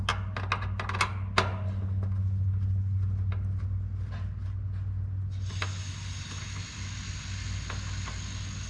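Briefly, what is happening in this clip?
Screwdriver backing out the screw on the metal capacitor bracket of an air conditioner's outdoor unit.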